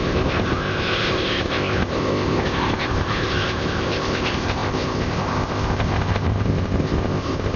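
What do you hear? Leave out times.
Onboard sound of a racing kart at speed: its engine runs continuously, the note rising and falling, under heavy wind noise on the microphone.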